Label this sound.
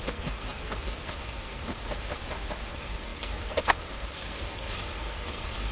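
handling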